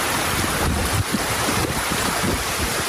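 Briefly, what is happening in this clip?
Shallow stream rushing steadily over rocks, with gusts of wind buffeting the microphone.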